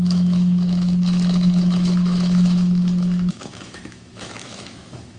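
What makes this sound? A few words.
display turntable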